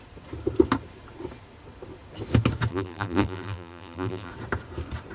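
Scattered light clicks and knocks of hands working a plastic push-fit water pipe connector that has just been opened and is leaking water.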